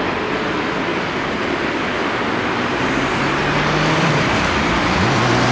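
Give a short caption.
Boeing 787-10 airliner taxiing, its jet engines giving a steady rushing noise at taxi power.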